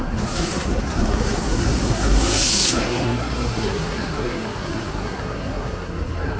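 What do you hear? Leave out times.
City transit bus engine running as it pulls along the street, over steady traffic rumble.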